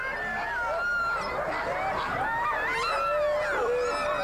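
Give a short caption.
A pack of harnessed sled dogs yelping, howling and barking all at once, many overlapping high calls sliding up and down.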